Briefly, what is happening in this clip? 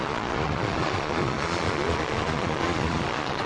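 Steady rushing wind noise buffeting the microphone.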